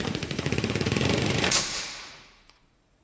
hosingen, centre d'intervention, signals and alarm sounds - hosingen, centre dintervention, blinds
This is the sound of the opening and closing of the blinds of the fire truck. They need to be opened to inspect the stored tools before the truck leaves to an operation.
Hosingen, Einsatzzentrum, Rollos
Das ist das Geräusch vom Öffnen und Schließen der Rollos des Feuerwehrwagens. Sie müssen geöffnet werden, um die geladenen Werkzeuge zu überprüfen, ehe der Wagen zu einem Einsatz fährt.
Hosingen, centre d'intervention, roulants
Ceci est le bruit de l’ouverture et de la fermeture des volets roulants sur le camion de pompiers. Ils doivent être ouverts afin d’inspecter les outils stockés avant que le camion ne parte en opération.
13 September 2011, ~12:00